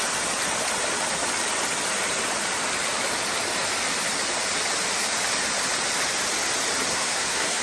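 Rocky mountain stream rushing over small cascades below a waterfall: a steady, even rush of water.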